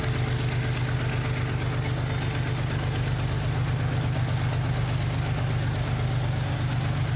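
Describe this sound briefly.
A steady, loud engine drone with a strong low hum, holding even throughout.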